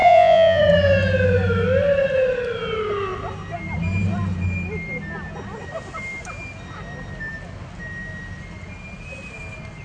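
A siren winding down: one long tone falling steadily in pitch, with a brief rise about one and a half seconds in, then dying away about three and a half seconds in.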